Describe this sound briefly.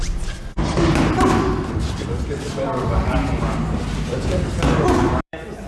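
Punches landing on boxing focus mitts: a series of sharp slaps at irregular intervals.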